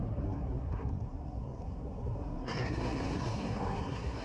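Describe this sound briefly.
Wind rushing over the microphone of a camera riding a downhill longboard at speed, with the steady rumble of wheels rolling on asphalt.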